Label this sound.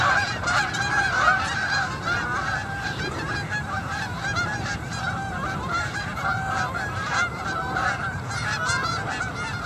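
geese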